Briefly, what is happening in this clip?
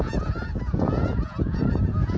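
A large flock of Canada geese honking continuously as it flies over.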